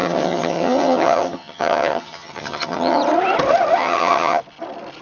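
Electric motor and gearbox whine of an RC scale crawler truck (Novak 18.5 motor system driving an Axial transmission), rising and falling in pitch with the throttle as it climbs over rocks. It cuts out twice when the throttle is let off, then climbs steeply in pitch near the end.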